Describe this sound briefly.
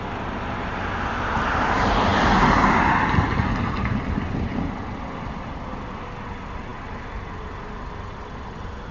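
A car driving past.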